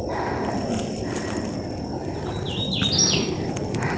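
A bird calling with a short run of four clear notes, each a little higher than the last, about two and a half seconds in, over a low rustle of movement.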